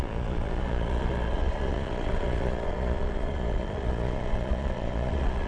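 Heavy wind buffeting on the microphone of a moving scooter, over the steady drone of the Honda Airblade 150's single-cylinder engine running at an even pitch.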